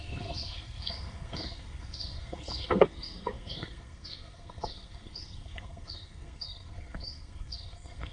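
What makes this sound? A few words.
birds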